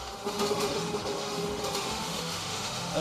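Diesel engine of an air curtain burner running as its clutch is engaged about half a second in, taking up the load of the large air-curtain fan; a steady hum enters and a low tone climbs slowly as the fan spins up against its inertia.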